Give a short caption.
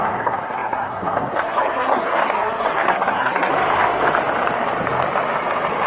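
Street ambience heard on foot.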